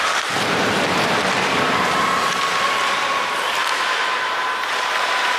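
Ice hockey arena ambience during play: an even hiss of crowd and skating noise with no commentary, joined from about one and a half seconds in by a faint steady held tone.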